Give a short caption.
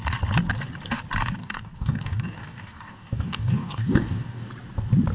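Muffled underwater water noise picked up through a GoPro's waterproof housing on a line hanging at depth.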